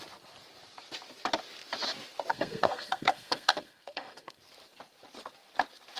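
Hands handling and wiping out the Opel Astra G's empty plastic air filter box: a run of quick plastic clicks, taps and rustles, densest from about one and a half to three and a half seconds in, then a single sharp click a little after five and a half seconds in.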